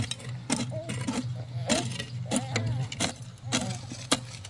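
Irregular sharp taps or knocks, about one to two a second, with short wavering pitched calls between them over a steady low hum.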